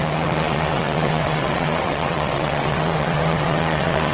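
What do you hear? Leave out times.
Single-car diesel railcar running along the line.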